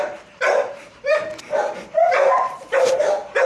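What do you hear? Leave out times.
Dogs barking in a shelter's hard-walled kennel room, the barks ringing off the walls.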